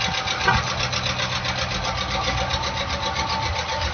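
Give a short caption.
A 2014 Ram 1500's 5.7L Hemi V8 idling faintly with a fast, light, regular tick: the Hemi tick, which the owner puts down to a wiped-out cam or a collapsed lifter. A few soft thumps come through over the idle.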